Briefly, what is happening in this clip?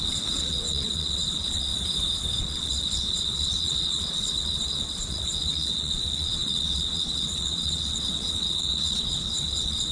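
Night insects trilling: one steady high trill.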